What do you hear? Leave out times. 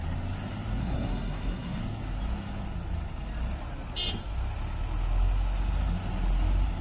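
Heavy diesel engines of a wheel loader and a mud-bogged Mitsubishi Canter truck loaded with oil palm fruit, both working hard as the loader pushes the truck.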